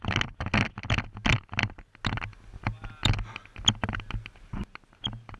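Footsteps on a dry cricket pitch, picked up through a body-worn camera as a run of quick thuds and knocks. They come about three or four a second at first, then thin out and fade in the second half.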